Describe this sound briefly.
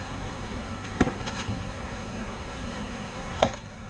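Steady fan-like machine hum, with a few sharp metallic clicks and taps at the rear axle as a MIG welding gun is handled against the metal. No welding arc is heard.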